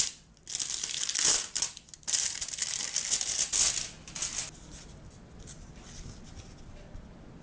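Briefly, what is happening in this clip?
Paper envelopes and sheets rustling in gloved hands.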